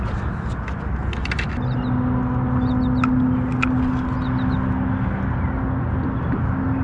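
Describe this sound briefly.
A steady low motor hum, like a distant engine, with a few short clicks and knocks from fishing gear as the fish is netted and handled.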